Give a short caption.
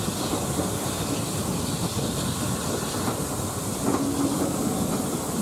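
Steam-hauled passenger train gathering speed, heard from an open carriage window: the wheels click and clack over the rail joints over a steady hiss of steam and rushing air.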